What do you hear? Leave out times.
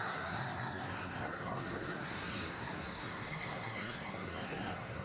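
Crickets chirping in a steady, evenly pulsed high trill.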